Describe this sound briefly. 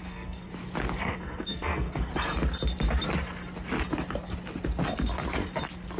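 A shepherd-mix puppy playing rough with a person's hand: irregular scuffling, clicks and knocks, with short dog noises among them, over a steady low hum.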